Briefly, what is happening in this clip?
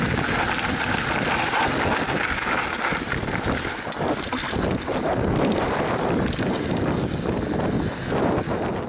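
Wind buffeting the on-board camera's microphone, mixed with the tyre and chain rattle of a YT Capra mountain bike riding a dirt trail.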